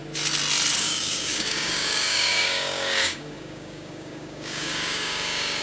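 Bench grinder-polisher motor running with a steady hum, and twice a loud whirring hiss as work is pressed against the spinning wheel: from about half a second in for almost three seconds, and again from about four and a half seconds in for under two seconds.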